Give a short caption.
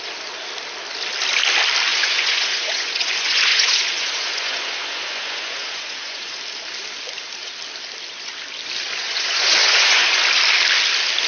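Light waves washing over a pebble beach.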